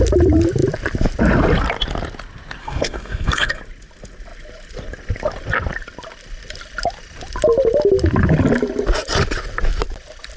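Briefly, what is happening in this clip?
Underwater sound picked up by an action camera.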